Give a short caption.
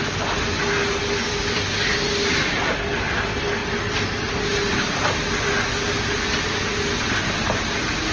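Automatic band saw cutting machine for tissue paper rolls running: a steady mechanical hiss with a constant hum tone and scattered clicks.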